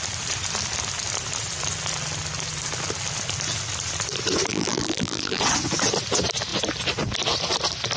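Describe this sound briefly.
Steady rain falling on wet grass and stone.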